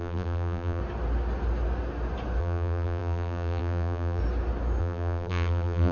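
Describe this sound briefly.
E217 series electric train accelerating away from a station, heard inside the driver's cab: a steady rumble of wheels on rails that grows gradually louder, with faint motor tones.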